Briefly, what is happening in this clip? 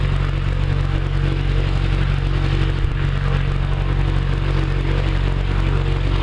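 Cessna F150's Continental O-200 four-cylinder piston engine and propeller running steadily on the ground.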